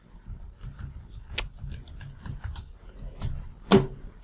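Computer keyboard being typed on: light, irregular key clicks, with two sharper clicks near the end.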